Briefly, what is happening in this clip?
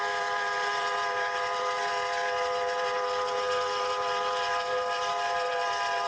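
QJ 2-10-2 steam locomotive's whistle blowing the long-long-short-long grade-crossing signal, each blast swooping up slightly as it opens, the last one held longest, over the steady rush of the running train.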